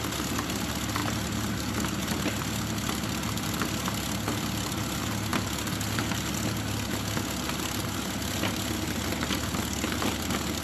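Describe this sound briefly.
Rolls-Royce Merlin V12 aero engine running steadily on a test-stand trailer, its propeller turning.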